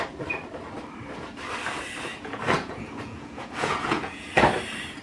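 A cardboard box and the plastic N-gauge viaduct pieces inside it being handled: a short rustle and scrape, then several sharp clicks and knocks, the loudest near the end.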